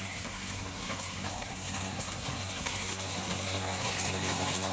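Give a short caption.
Rice combine harvester's engine running steadily with a low drone, growing louder as the machine comes closer and its reel and cutting header work through standing rice.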